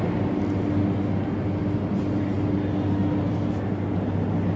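Ezh3/Em-508T metro train's steady low electrical hum, with a few even tones over a background rumble, as it stands in the station.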